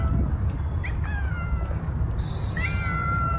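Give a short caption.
Street cat meowing repeatedly for food, about five meows.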